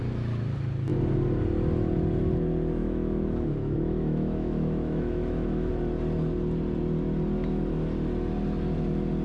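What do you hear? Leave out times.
ATV engine heard from on board the quad, running under load on a dirt trail with the throttle opening and easing off.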